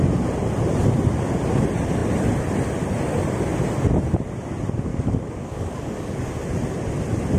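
Sea waves washing against a rocky shore in heavy surf, with strong wind buffeting the microphone. The sound eases a little about halfway through.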